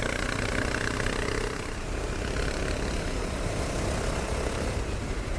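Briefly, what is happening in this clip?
Honda XL 600 single-cylinder four-stroke motorcycle engine heard from the rider's seat under way, with heavy wind noise on the microphone.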